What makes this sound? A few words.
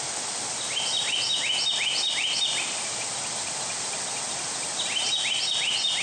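bird song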